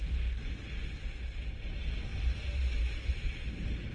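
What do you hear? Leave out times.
Wind rushing over the microphone of a skier's camera in continuous gusts while skiing down a groomed run.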